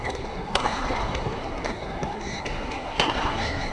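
Badminton rally: rackets striking the shuttlecock in sharp cracks, the two loudest about a second in and just past three seconds, with short shoe squeaks on the court mat in between.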